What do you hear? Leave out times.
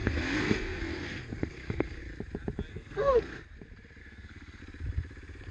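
KTM 450 XC-F single-cylinder four-stroke dirt bike engine working hard up a rocky climb, revving up and dropping off with the throttle, with rocks clattering and knocking under the bike.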